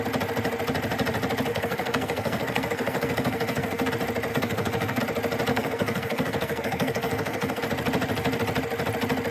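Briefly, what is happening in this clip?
Bernina 790 embroidery machine stitching continuously.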